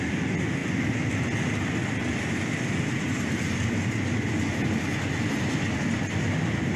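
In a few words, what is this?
freight train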